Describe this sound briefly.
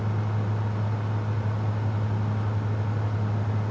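Steady machine hum with a constant rushing noise, unchanging throughout, like a motor-driven fan running close by.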